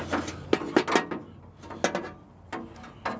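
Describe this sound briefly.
Camera handling noise: a string of irregular knocks, clicks and scrapes as the camera is moved about and propped against the wooden bed boards and metal frame on the underside of a vehicle.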